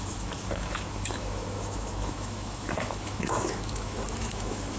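A person chewing a burger, with small mouth clicks. About three seconds in comes a big bite into the burger, heard as a couple of louder bites before the chewing goes on.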